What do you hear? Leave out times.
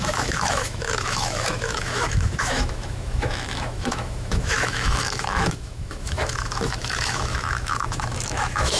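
Cured Plasti Dip being scraped and peeled off a pickup truck's brake-light lens and trim edges: a long run of irregular crackling scrapes as the blade drags and the rubbery film tears away.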